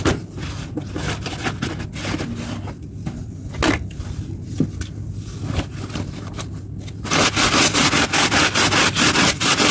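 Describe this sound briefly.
Wet clothes being scrubbed by hand on a hard floor: rapid, even back-and-forth scrubbing strokes in long runs with short pauses.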